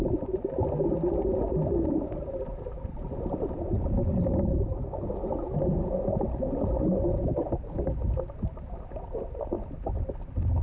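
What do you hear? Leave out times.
Muffled underwater sound picked up by a camera below the surface: water gurgling and bubbling around a snorkeler, with the high end cut off.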